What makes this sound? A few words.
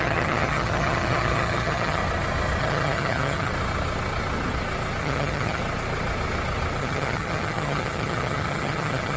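tractor engine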